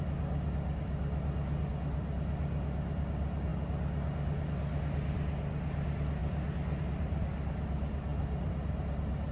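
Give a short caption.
1995 Ford F-450 Super Duty's 7.5-litre gasoline big-block V8 (the Ford 460) idling steadily as it warms up after a cold start.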